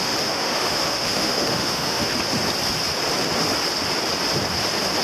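Steady rushing of river whitewater rapids around the boat as it runs the rapid.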